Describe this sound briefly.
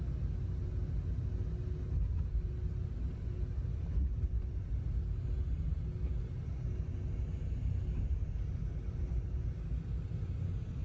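Loud, steady rumble of a BharatBenz sleeper coach under way, its engine and road noise mixed, with a faint steady hum above it.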